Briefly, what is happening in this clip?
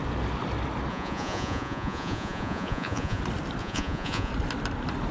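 Wind rumbling on the microphone at a lakeshore.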